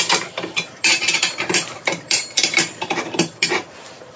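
Allen key working in the bolt heads of a metal rotisserie stand as the bolts are tightened: an irregular run of sharp metal clicks and clinks, several a second, dying away near the end.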